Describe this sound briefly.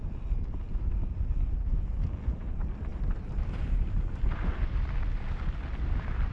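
Wind buffeting a mountain bike rider's action-camera microphone as a heavy, steady rumble, over the noise of tyres rolling on granite slab and dirt trail.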